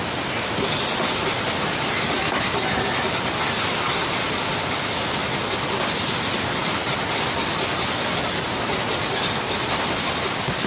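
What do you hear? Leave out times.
Coloured pencil shading on paper: faint, quick back-and-forth strokes of the pencil lead across a textbook page.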